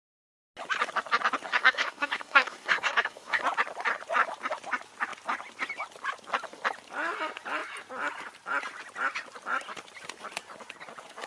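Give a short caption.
A flock of mallard ducks quacking in a rapid, overlapping chatter.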